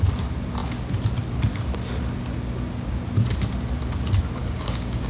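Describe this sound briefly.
Computer keyboard being typed on faintly, a dozen or so scattered keystrokes at an uneven pace.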